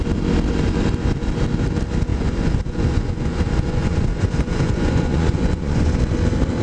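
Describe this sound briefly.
Kawasaki motorcycle engine running steadily while riding at road speed, with heavy wind rush over the microphone.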